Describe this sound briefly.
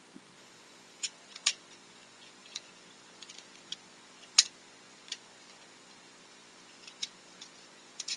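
Plastic joints and panels of a Transformers Optimus Prime action figure clicking and snapping as it is transformed by hand, in short irregular clicks, over a faint steady low hum.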